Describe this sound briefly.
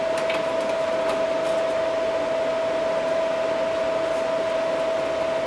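A steady mechanical hum with a fixed tone, with a few light clicks and knocks from plastic drain-pipe parts being handled under a washbasin.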